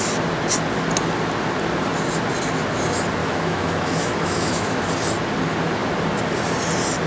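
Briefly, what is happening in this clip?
Felt-tip marker scratching on a copper sheet as it traces around a steel part, in several short strokes with pauses between them.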